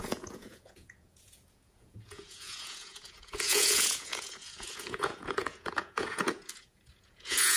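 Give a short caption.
Hands working clay and foam pieces into glossy slime in a glass dish: bursts of sticky handling noise separated by short pauses.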